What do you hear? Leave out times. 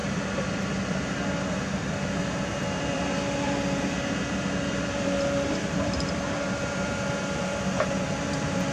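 Kobelco SK200 hydraulic excavator's diesel engine running steadily.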